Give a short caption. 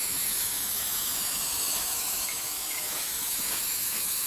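Aerosol spray-paint can hissing as it sprays, in short bursts broken by quick pauses.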